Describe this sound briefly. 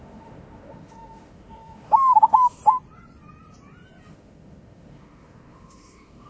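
Zebra dove (perkutut) cooing.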